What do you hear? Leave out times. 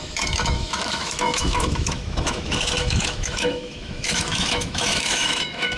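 Metal gear clicking and rattling.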